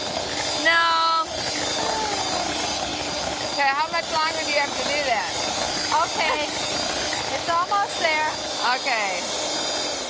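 Electric hand mixer running steadily, its beaters whipping thick cake batter in a glass bowl, with short bursts of women's voices and laughter over it.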